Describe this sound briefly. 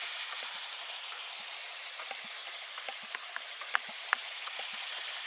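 Steady hissing fizz from flotation froth in a plastic bucket collapsing under water from a hand sprayer.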